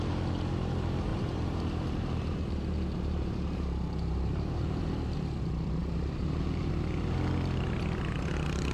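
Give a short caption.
Motorcycle engine pulling steadily under load up an off-road climb, its pitch shifting a little a few times.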